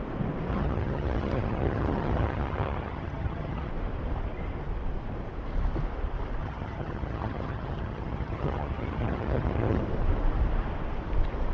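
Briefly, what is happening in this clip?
Waves washing and breaking over jetty rocks, a steady surf noise, with wind buffeting the microphone.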